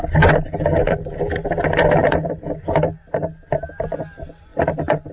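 Waves splashing and slapping against a small sailboat's hull as it heels and pounds through choppy water, in loud, irregular bursts.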